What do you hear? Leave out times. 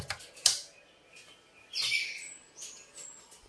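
Irregular clicks and knocks of audio cables and plugs being handled and connected to an amplifier's input, with three short hissy scrapes.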